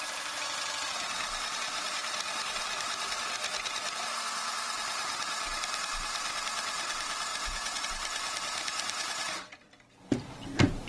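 Electric drill running steadily, spinning a Mix-Stir wand in a glass carboy of wine to stir in sulfite and drive out dissolved carbon dioxide (degassing). It stops abruptly about nine and a half seconds in, followed by a few light knocks.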